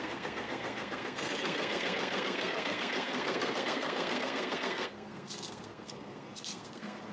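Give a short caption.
Commercial kitchen noise.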